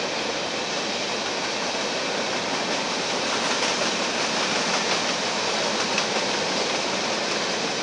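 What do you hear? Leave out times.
Covered hopper cars of a long freight train rolling past: a steady rumble and clatter of steel wheels on the rails.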